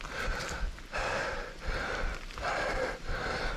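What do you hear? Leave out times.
A mountain biker breathing hard and out of breath after a rough downhill run.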